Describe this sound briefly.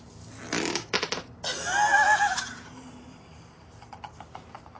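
Vaginal flatulence (queef) forced out as she moves on all fours: a rapid sputter of pops.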